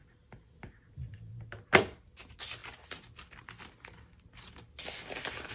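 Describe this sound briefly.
Paper bills and cash envelopes or plastic binder pockets being handled, rustling and crinkling.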